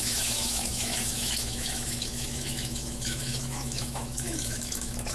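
Water poured in a steady stream from a steel vessel into a large pot of chicken gravy, splashing into the liquid.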